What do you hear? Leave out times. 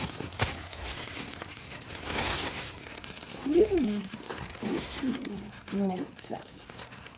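Gift wrapping paper and tissue paper crinkling and rustling as presents are unwrapped and handled, in a string of surges.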